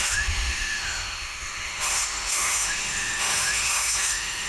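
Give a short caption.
Brush cutter running at high speed. Its engine note keeps dipping briefly and recovering as the cutting head bites into the grass, over the rapid swishing and crackling of the grass being cut.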